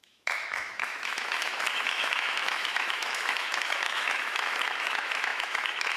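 Audience and panel applause after a talk. It breaks out suddenly about half a second in, holds steady, and begins to die away near the end.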